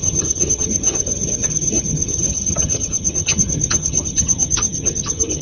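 A cricket chirping in a high, steady trill that pulses rapidly and evenly, with scattered small clicks of people eating rice and curry by hand from steel plates; the sharpest click comes just after the start.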